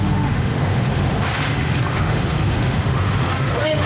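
Steady low rumble of street traffic. A few faint knocks from a cleaver on a wooden chopping block come about one and a half seconds in.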